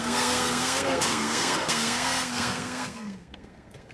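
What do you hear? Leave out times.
Off-road 4x4 engine held at high revs, wavering.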